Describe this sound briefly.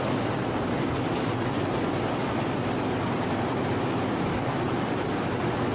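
Steady, even hiss of background recording noise.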